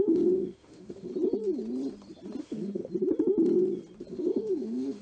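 Feral pigeons cooing: a run of low, rolling coos that swoop up and down in pitch, one after another with short breaks.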